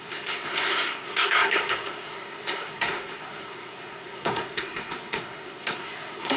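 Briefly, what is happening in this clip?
Laptop keyboard being typed on: scattered key clicks, some in quick runs.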